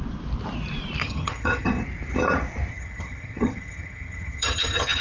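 Metal parts clinking as a new rear sprocket is fitted onto a motorcycle wheel hub and its bolts are handled: a few scattered clicks at first, then a dense run of clinking in the last second and a half.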